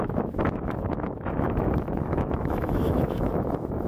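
Wind buffeting the microphone: a loud, uneven low rumble with irregular gusts.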